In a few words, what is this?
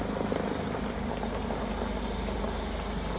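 helicopter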